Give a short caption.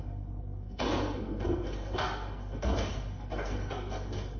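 Handling noises from a man working on an aluminium stepladder.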